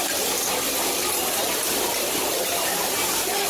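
Food sizzling on a hot flat griddle, a steady hiss, with a few light clicks of metal tongs.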